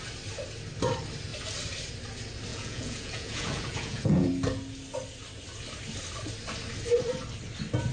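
Kitchen tap running into a metal sink while a stainless steel pot is rinsed under it. The pot knocks against the sink a few times; the loudest clank, about halfway through, rings briefly.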